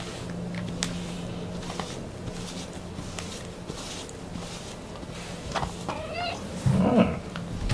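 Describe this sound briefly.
Black cat purring steadily close to the microphone, a low rhythmic rumble.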